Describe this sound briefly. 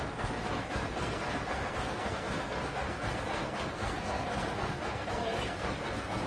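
Sawmill machinery running steadily with a continuous rattling clatter.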